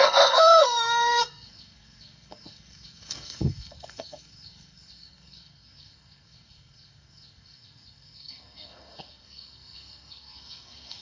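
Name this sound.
chicken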